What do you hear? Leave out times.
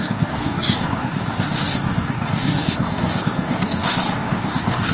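An engine idling steadily with a rapid low throb, while a scoop and hand scrape through damp gravel-concrete mix in a pit a few times.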